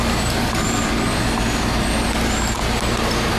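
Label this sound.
background hum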